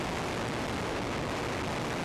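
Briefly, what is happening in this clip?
RC model airplane's motor and propeller heard from a camera mounted on its fuselage, under loud rushing air.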